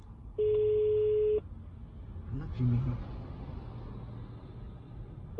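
Phone ringback tone playing through a smartphone's speaker while the call goes unanswered. A steady single tone about a second long begins just under half a second in, followed by a pause of several seconds, and the next ring starts near the end.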